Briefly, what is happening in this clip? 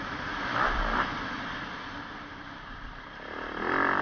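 Motocross bike engine being ridden on a dirt track, revving up and backing off again and again as the rider works the throttle through the straights and turns.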